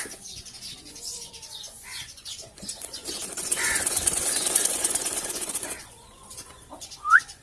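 Rose-ringed parakeet giving a couple of short squawks, then a sharp rising chirp near the end, with a stretch of rustling in the middle as it tugs at a pom-pom toy.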